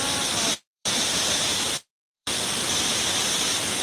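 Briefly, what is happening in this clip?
Clear, shallow spring-fed stream rushing over rocks, a steady hiss of water.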